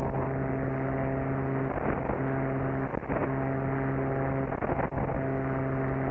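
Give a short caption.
Adam A500's twin Continental TSIO-550-E turbocharged six-cylinder engines and propellers at takeoff power during lift-off and initial climb, a steady, muffled drone with a strong low hum.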